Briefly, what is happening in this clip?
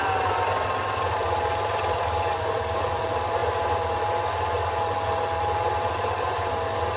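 Sherline micro lathe running and turning a large-diameter mild steel workpiece with a carbide insert tool.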